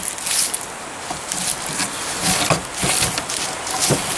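Footsteps moving through dry leaf litter, with a few soft knocks from the camera being handled.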